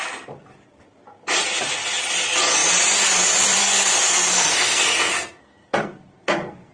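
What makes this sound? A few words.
electric planer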